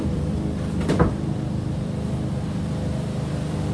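Lawn mower engine running steadily in the background, with two knocks, one at the very start and another about a second in, as a large painted canvas is set in place.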